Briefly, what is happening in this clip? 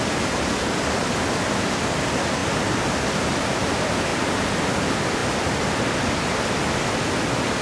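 Steady, unbroken rush of falling water from Hirayu Falls, a tall plunge waterfall, mixed with the rocky stream below it.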